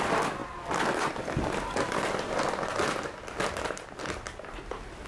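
Someone eating instant ramen noodles with a fork from a glass bowl: irregular soft clicks of the fork in the bowl, rustling and slurping of noodles.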